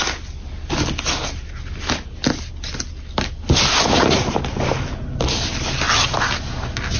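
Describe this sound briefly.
Fabric scissors snipping through interfaced fabric, with rustling, scraping and handling of fabric pieces on a cutting mat: a scatter of short sharp clicks and rustles throughout.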